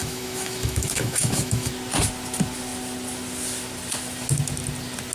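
Computer keyboard keys being typed in short, irregular runs and single clicks.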